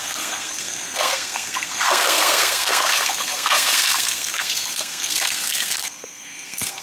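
Water splashing as a person wades through a shallow rock pool and climbs out. It comes in several surges, loudest about one and a half seconds in, and stops about five and a half seconds in.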